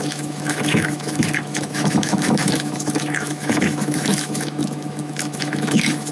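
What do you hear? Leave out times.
Silicone spatula stirring and folding thick date-and-walnut batter in a glass bowl: many small, irregular, soft scraping and squelching strokes over a faint steady hum.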